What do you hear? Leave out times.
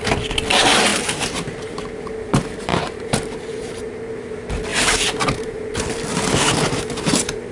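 Cardboard box and styrofoam packaging being handled: irregular scraping and rustling with sharp clicks and knocks, over a steady faint hum.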